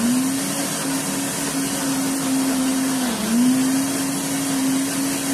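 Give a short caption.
Philco countertop blender running at speed, blending thick carrot cake batter.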